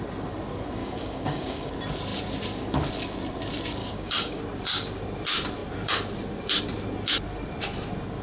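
Seasoned ground beef being worked by hand: soft squishing, then six sharp slaps of the meat about half a second apart in the middle.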